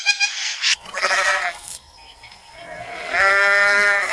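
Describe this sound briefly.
A run of different animal calls one after another, mostly birds and fowl.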